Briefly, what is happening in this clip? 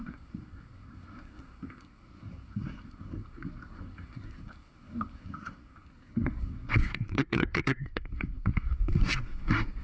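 Double-bladed kayak paddle dipping and pulling through calm water in soft, repeated strokes.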